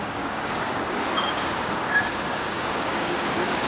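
Steady city street noise, an even wash of traffic sound. About one and a half seconds in, two quick high beeps.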